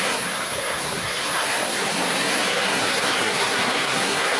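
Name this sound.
helicopter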